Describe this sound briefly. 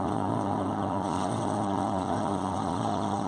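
Beko front-loading washing machine tumbling a wash: the drum motor hums steadily as the drum turns the wet laundry.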